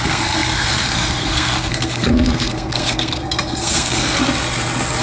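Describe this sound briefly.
Masking tape being peeled off the edge of a painted canvas: faint crackling scrapes.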